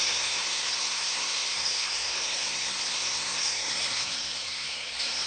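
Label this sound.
grinder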